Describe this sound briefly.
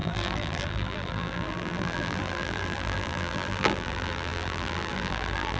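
Wheeled excavator's diesel engine running steadily under hydraulic load while the boom swings and the bucket digs soil.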